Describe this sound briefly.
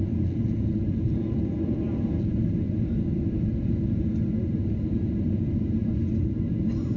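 Steady airliner cabin noise heard from a window seat: a constant low rumble of the engines and the airflow around the fuselage as the plane descends toward landing.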